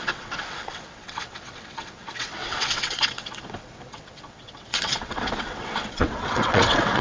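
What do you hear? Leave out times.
Scattered small clicks and rustling.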